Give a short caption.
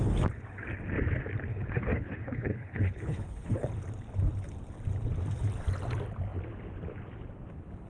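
Rushing water and wind on the microphone of a surfboard-mounted camera as the board rides a breaking wave through spray.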